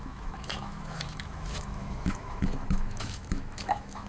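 Close-up mouth sounds of eating rice and chicken curry by hand: chewing and wet smacking, heard as a scatter of short sharp clicks.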